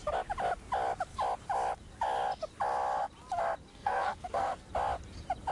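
Meerkats calling over and over, a rapid run of short chirps mixed with longer calls, about two or three a second.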